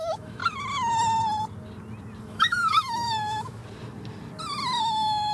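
Golden retriever puppy whining: a few short high yelps at first, then three long high whines about a second each, each starting higher and sliding down in pitch.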